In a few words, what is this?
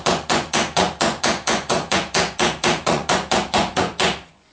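hammer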